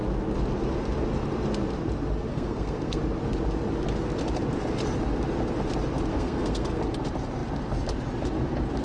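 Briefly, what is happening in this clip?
Car driving in heavy rain, heard from inside the cabin: engine and road noise with the engine note rising and falling, and raindrops ticking on the windshield and roof.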